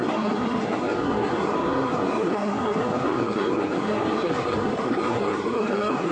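Shin-Keisei 100-series electric train running steadily, heard from inside the car: an even rumble of the wheels on the rails, with a steady drone from its nose-suspended traction motors and gears.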